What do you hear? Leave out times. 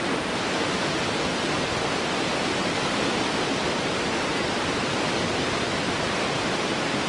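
Waterfall cascading over many tiers of rock, the water rushing steadily and loudly.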